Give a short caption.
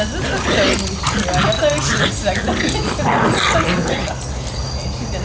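Two dogs, a Brussels Griffon and a German Shepherd, playing tug over a leash, with scattered short yips and whimpers and occasional light clicks.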